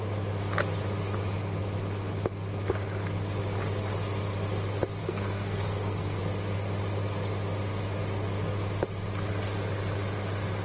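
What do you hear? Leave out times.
Saltwater reef aquarium with sump running: a steady pump hum under bubbling, trickling water, with a few faint clicks.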